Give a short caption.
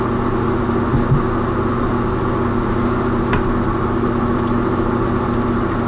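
Steady low electrical hum made of several held tones.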